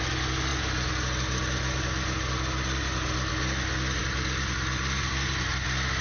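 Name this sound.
diesel engine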